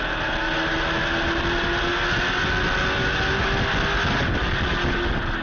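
Race truck's V8 engine at racing speed, heard from inside the cockpit, very loud. Its pitch climbs slowly for about five seconds, then drops near the end.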